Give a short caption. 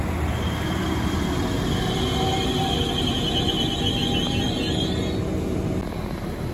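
Passenger train running through the station on overhead-wired track.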